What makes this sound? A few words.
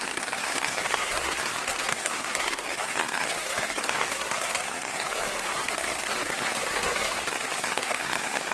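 rain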